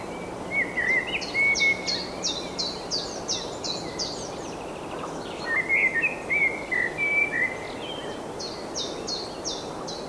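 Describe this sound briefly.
Songbirds singing: about four phrases of a fast, high trill, with lower chirps between them, over a steady background hiss.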